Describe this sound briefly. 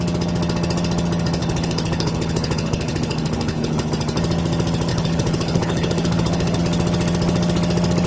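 Yard-Man leaf vacuum and mulcher's small four-stroke engine running steadily now that it starts again after the stale gas was flushed out.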